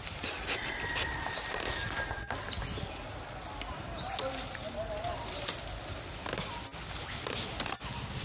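A high chirping call, each note a quick upward sweep, repeated about eight times at roughly one-second intervals, over scattered sharp clicks and rustling.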